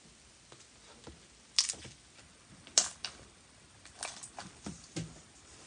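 Sticky homemade slime squished and pulled by hand in a plastic bowl: a series of short wet squelches and sharp sticky pops, the loudest about one and a half and two and a half seconds in.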